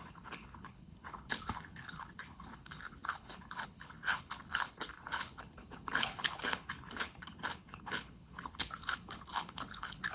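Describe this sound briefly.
Close-miked chewing and biting, with many short crunches and wet mouth clicks.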